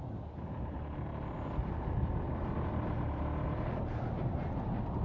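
Wind with a loud, steady low rumble as the sails of a wooden windmill turn, building up just before and then holding steady.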